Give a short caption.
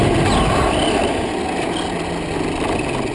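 Radio-controlled model airplane's motor and propeller whining as the plane makes a pass.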